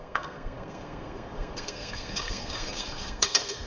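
Wire whisk beating egg, sugar and corn flour in a stainless steel bowl: a fast, scratchy scraping of wire on metal that starts about two seconds in, with a couple of sharp clinks near the end.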